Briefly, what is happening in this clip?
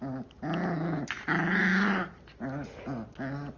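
A merle puppy making a string of short, high play growls and whines while mouthing an adult dog's face.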